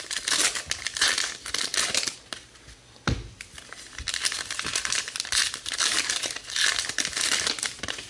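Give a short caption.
Topps Allen & Ginter trading card pack wrappers being torn open and crinkled by hand, in repeated spells of crackling. A few sharp knocks stand out, about five in all.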